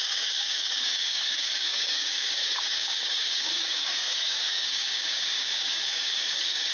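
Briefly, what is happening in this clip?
Steady, high-pitched chorus of insects, an unbroken shrill hiss, with a few faint short chirps.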